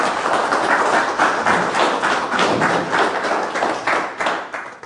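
A small group of people applauding, separate claps audible, dying away just before the end.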